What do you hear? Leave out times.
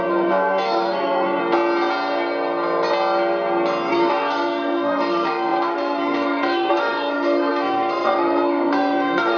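Full peal of five swinging church bells tuned d', f', g', b' and c'', four of them cast by Rüetschi of Aarau in 1956 and one in 1834, all ringing together in a continuous overlapping stream of strokes. This is the ringing that calls people to the Sunday service.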